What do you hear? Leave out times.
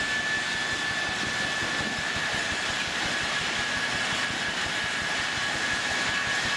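Steam-driven sawmill machinery running: a constant mechanical rumble with a steady high whine held throughout, the machinery line-driven from a single steam engine below the mill floor.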